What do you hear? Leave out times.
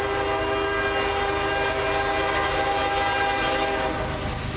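CSX ES40DC diesel locomotive's multi-chime air horn blowing for a grade crossing.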